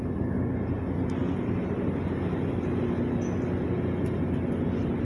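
Ship's engine machinery running: a steady low drone with a constant hum in it.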